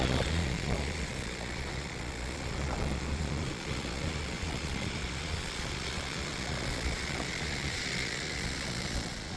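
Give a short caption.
Ocean surf breaking and washing ashore.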